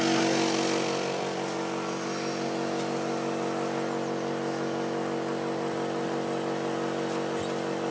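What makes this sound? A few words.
motor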